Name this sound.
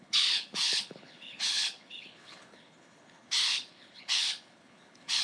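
mockingbird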